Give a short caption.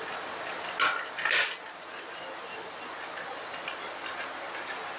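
Metal hand-operated chakli maker (lever-type noodle press) being worked to extrude rice noodles.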